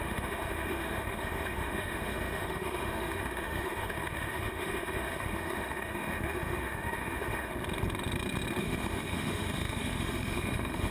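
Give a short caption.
Kubota tractor's diesel engine running steadily under load, driving a rotary cutter (bush hog) through the PTO while mowing grass.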